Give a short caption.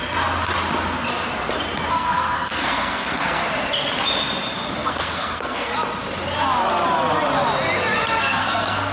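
Badminton rackets hitting a shuttlecock during a doubles rally.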